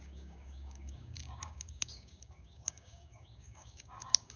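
Scattered small clicks and ticks from handling a wristwatch's solid steel bracelet and clasp, with one sharper click about four seconds in, over a low steady hum.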